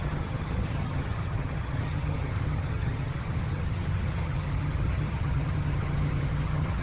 台北市中山區中央里 - Environmental sounds
Environmental sounds, The house has been demolished, Now become a temporary park, The future will be built into the building, Motorcycle sound, Traffic Sound, Binaural recordings, Zoom H4n+ Soundman OKM II